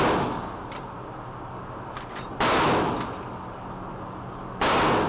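Three loud gunshots, the first at the very start and the others a little over two seconds apart, each ringing briefly off the walls of an indoor shooting range.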